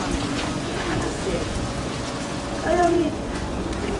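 Open wood fire crackling, with scattered small pops and ticks over a steady hiss, as breadfruit roast whole in the flames.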